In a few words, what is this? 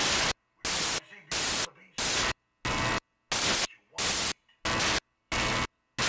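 static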